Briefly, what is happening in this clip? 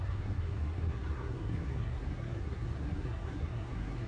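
A steady low rumble with a faint hiss, with no clear source.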